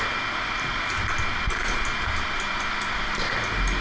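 A few scattered clicks of a computer keyboard and mouse over a steady low hiss of microphone room noise.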